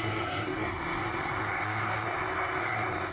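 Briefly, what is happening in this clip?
Silver Car S2 racing car's engine heard from inside the cockpit, driven hard: the revs climb.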